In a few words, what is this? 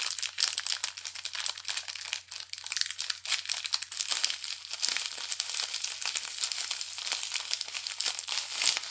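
biscuit wrapper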